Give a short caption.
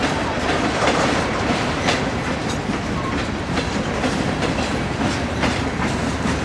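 Empty freight hoppers rolling past with steady wheel clatter over the rail joints.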